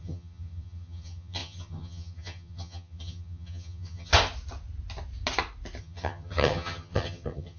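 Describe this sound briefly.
Scattered light clicks and rustles of paper and craft materials being handled on a work table.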